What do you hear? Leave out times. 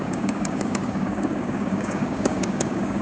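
A baby sucking and mouthing its fist, making a run of small wet clicks, over a steady low machine hum.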